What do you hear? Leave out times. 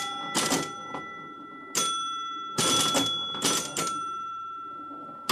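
Gottlieb Airport (1969) electromechanical pinball machine in play: a few mechanical clacks.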